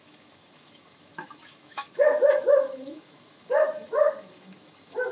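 A dog barking: three quick barks about two seconds in, two more about a second later, and a single bark near the end. Under them is the faint steady sizzle of chicken deep-frying in hot oil in an iron kadai.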